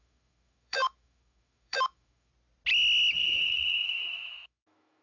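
Workout interval-timer countdown: three short sharp beeps a second apart, then a long high whistle blast that signals the start of the exercise, fading slightly over about two seconds. A short sharp sound comes right at the end.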